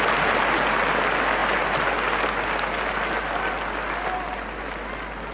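Audience applauding, fading away gradually.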